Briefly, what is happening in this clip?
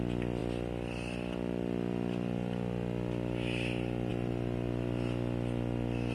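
A loud, steady humming drone with many even overtones.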